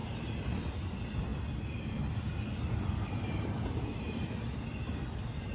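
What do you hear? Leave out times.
Florida East Coast intermodal freight train's double-stack and trailer cars rolling past close by.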